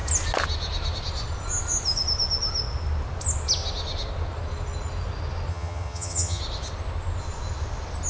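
Forest ambience: woodland birds singing short high trills at intervals over a faint steady low hum, with two sharp clicks right at the start.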